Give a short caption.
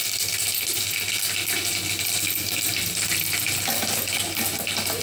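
Chopped garlic sizzling in hot mustard oil with a tempering of fenugreek, cumin and mustard seeds, a steady dense crackle.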